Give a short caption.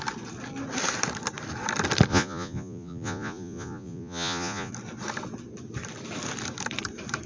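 Handling noise as a wooden cigar box is opened on crinkling packing paper.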